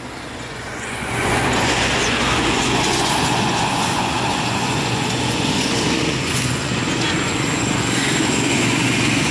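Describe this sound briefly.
Small motorcycle and motorcycle-tricycle engines running as they pass along the street.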